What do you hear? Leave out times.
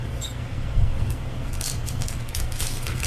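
Hands handling baseball trading cards and their wrapped packs.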